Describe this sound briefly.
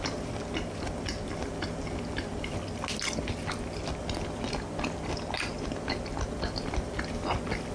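A person chewing and biting mouthfuls of raw beef and kimchi close to the microphone: soft wet chewing with scattered sharp crunches and clicks.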